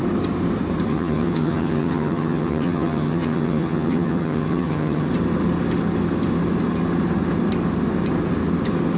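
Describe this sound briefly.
Diesel engine of a Liebherr hydraulic excavator running steadily as it loads a tipper lorry.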